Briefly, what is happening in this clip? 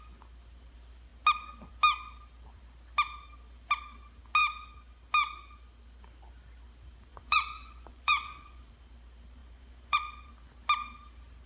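A squeaky plush dog toy squeaking over and over as a puppy chews on it: short, sharp squeaks, all at the same pitch, coming singly or two or three in quick succession.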